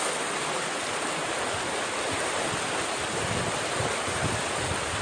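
Steady rush of water pouring out of a culvert into a shallow stream, with a few soft low bumps in the last couple of seconds.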